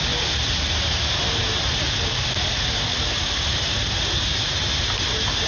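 Steady outdoor background hiss with a low rumble, broken by three short faint clicks: one near the start, one about two and a half seconds in and one near the end.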